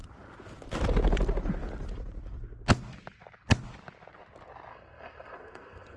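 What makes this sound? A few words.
shotgun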